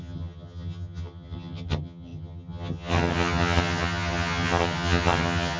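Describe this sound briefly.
Hailstones striking a car, heard from inside.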